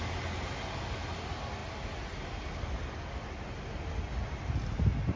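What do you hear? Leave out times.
Steady low rumble of road traffic and idling vehicles at an airport departures drop-off curb.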